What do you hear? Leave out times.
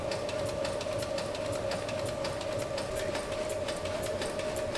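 1904 Sulzer tandem-compound steam engine running and driving its flywheel generator.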